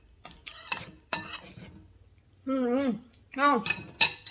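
Eating utensils clinking and scraping against a dish, a few sharp clicks, as the last of the noodles is eaten.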